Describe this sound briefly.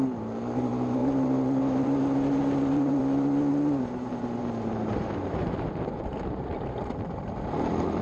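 Honda CRF450X dirt bike's single-cylinder four-stroke engine running under riding load.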